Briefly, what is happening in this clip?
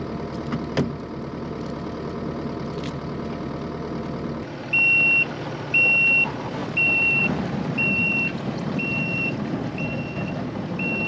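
Compact track loader's engine running.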